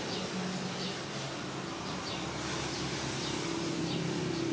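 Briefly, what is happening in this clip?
Steady low mechanical hum.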